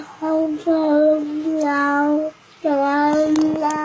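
A small child's voice singing out long, steady held notes: one lasting about two and a half seconds, a brief break, then another held note at the same pitch.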